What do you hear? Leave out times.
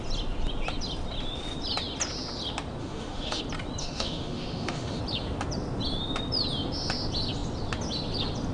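Many birds chirping and singing without a break, over a low outdoor hum, with scattered sharp knocks and chops of hand tools: a hoe striking soil and a machete cutting bamboo.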